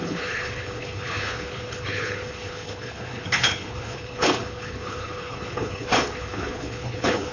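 A crow cawing three times in the background, followed by four sharp knocks, the loudest sounds, as a silicone spatula stirs milk and milk powder in a metal kadhai, over a steady low hum.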